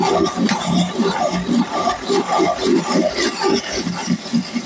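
Deli NU Sign hand-cranked rotary pencil sharpener being cranked, its cutter shaving a wooden pencil with a rhythmic grinding rasp, about four strokes a second. The strokes grow fainter over the last second or so.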